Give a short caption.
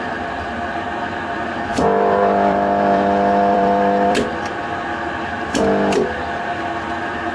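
A steady electrical hum.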